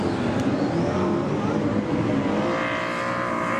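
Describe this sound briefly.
Super saloon race cars' V8 engines racing round a dirt speedway oval, revving up and down through the corners.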